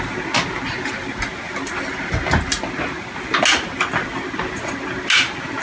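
Scattered sharp clicks and knocks from a wheeled commode chair being handled and set in place beside a bed, the two loudest about three and five seconds in.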